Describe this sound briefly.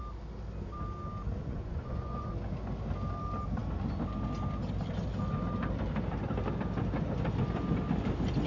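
Heavy diesel earthmoving machinery running steadily.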